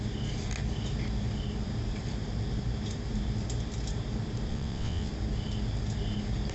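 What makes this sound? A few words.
box handling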